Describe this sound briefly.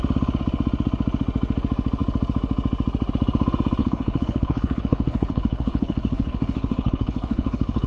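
2018 Yamaha WR250R's single-cylinder four-stroke engine running steadily at low speed in first gear while the bike weaves slowly through cones.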